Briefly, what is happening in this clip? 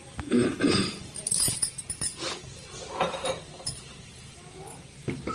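Kitchen clatter: scattered clinks and knocks of utensils and containers being handled.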